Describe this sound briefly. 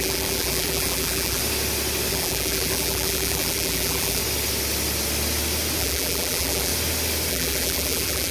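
An engine idling steadily, with a steady hiss over it.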